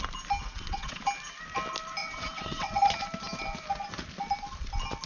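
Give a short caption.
A flock of sheep on the move, with bells on the animals clinking and tinkling steadily.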